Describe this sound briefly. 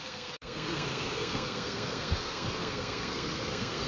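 A mountain stream splashing over rocks.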